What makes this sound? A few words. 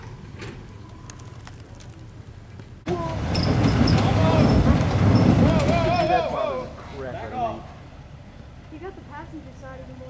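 off-road vehicle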